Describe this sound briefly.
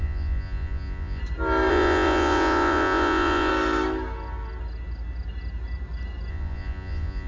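Diesel locomotives of a light-engine move rumbling past, led by CSX 1776, a GE ES44AH, sounding its multi-chime air horn in two long blasts.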